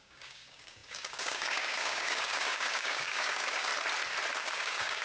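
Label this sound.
applause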